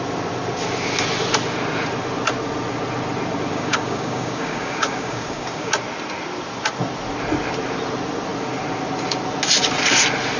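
Sharp single clicks of buttons and controls being pressed inside a Porsche Cayenne Coupe's cabin, about one a second, over a faint low steady hum. A quick cluster of clicks and rustling comes near the end.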